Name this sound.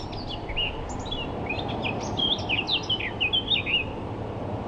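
bird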